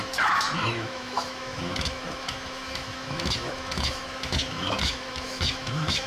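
A pug pawing and scratching at the wooden side of a bed, making short scratchy noises about twice a second with soft low thuds, over a steady low hum.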